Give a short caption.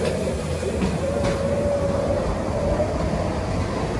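Ghost-train ride car rolling along its metal track.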